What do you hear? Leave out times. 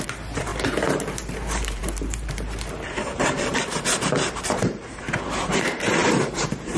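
Scissors slitting the packing tape along the seam of a cardboard shipping box, blade working through tape and cardboard in a run of uneven cutting strokes.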